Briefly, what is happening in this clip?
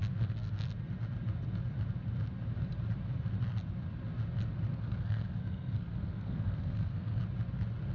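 Cabin sound of a Boeing 737 jet airliner taking off: a loud, steady low rumble of the engines at takeoff thrust, running from the takeoff roll into the climb.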